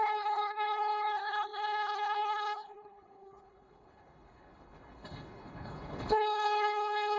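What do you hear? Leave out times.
Vande Bharat Express electric train sounding its horn in two long blasts.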